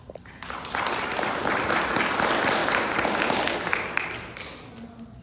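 Audience applauding. The clapping starts about half a second in, holds for a few seconds, then dies away by about five seconds in.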